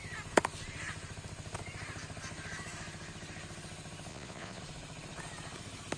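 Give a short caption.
A small engine idling steadily with a fast, even low throb.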